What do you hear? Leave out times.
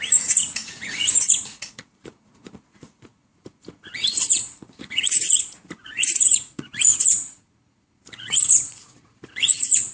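Rubber squeaky toy squeaking over and over as a small dog chews it.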